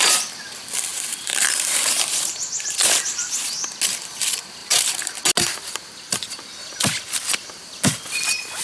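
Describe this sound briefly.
Repeated chopping strokes of a blade cutting palm tubers.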